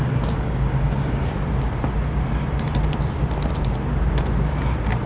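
Keystrokes on a computer keyboard: a few scattered clicks, then a quick run of key taps about three seconds in as a password is typed, over a low steady hum.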